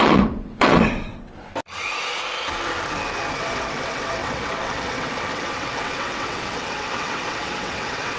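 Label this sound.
mallet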